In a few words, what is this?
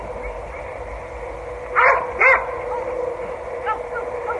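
dog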